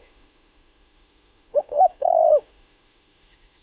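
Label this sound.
dove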